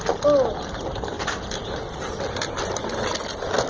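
Small Radio Flyer tricycle rolling over pavement, its wheels and frame giving a steady run of irregular clicks and rattles. A short high voice sounds about half a second in.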